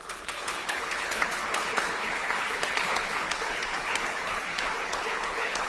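Audience applauding: dense clapping that breaks out suddenly and holds steady.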